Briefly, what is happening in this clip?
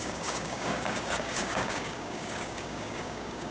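Rustling and handling of a fabric leg pouch and its nylon straps, with scattered short clicks and taps.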